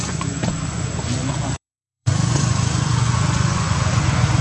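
An engine running steadily at idle close by, a low even hum. It drops out for a moment about one and a half seconds in and comes back louder.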